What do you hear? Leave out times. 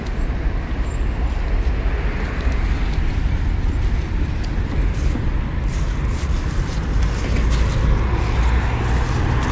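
Steady low outdoor rumble, with light rustling and handling noise as curly lettuce leaves are reached into and picked.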